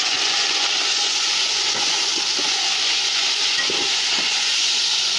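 Raw chicken wings sizzling loudly in hot ghee with browned onions in a metal pot, just added to the fat, with a few light scrapes of the ladle as they are stirred.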